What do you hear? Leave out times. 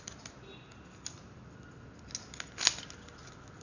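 Irregular quick clicks and clacks of a 3x3 Rubik's cube's plastic layers being turned by hand.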